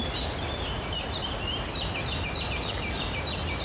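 A songbird singing: a quick run of short, high, repeated notes from about a second in, over a steady low outdoor rumble. A brief voice sound right at the start.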